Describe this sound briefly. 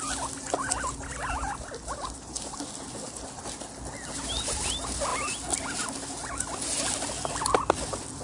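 Guinea pigs chewing fruit and vegetables: a quiet, uneven patter of quick crunching clicks and small squeaky mouth noises.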